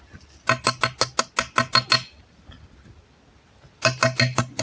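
Metal detector giving rapid runs of short, low buzzing beeps, two bursts of about eight beeps each, as it is passed over the hole. This is the low iron-target tone that goes with the reading of 02 for the iron nail just dug out.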